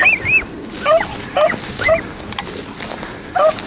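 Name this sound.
dog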